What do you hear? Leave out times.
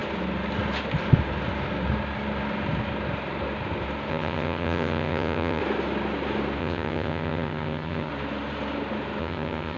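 A steady mechanical hum and rushing noise, like a fan or other running machine.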